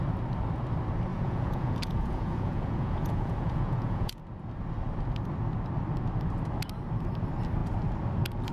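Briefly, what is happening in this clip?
Steady road and engine rumble of a car driving on a wet, snowy highway, heard from inside the cabin, with a few sharp clicks.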